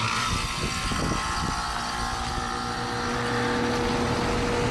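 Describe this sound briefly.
Rheem heat pump outdoor unit starting up.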